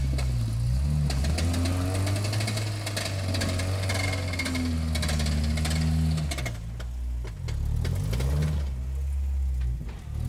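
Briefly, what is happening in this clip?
Lifted Toyota 4Runner's engine revving up and down as it crawls over rocks.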